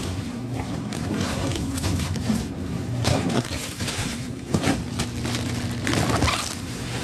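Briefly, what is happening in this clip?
Plastic shrink wrap crinkling and rustling irregularly as it is cut with scissors and pulled off a box.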